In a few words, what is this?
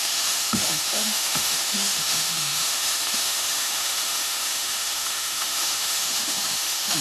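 frying pan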